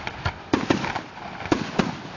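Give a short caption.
Fireworks display: a rapid, irregular series of bangs and crackles from bursting shells.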